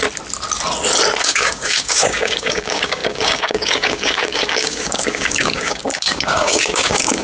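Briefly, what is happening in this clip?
Close-miked eating sounds from one person: chewing fried luncheon meat dipped in cheese sauce, and sucking up and chewing creamy alfredo spaghetti.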